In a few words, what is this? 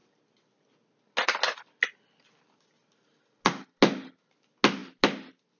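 crab mallet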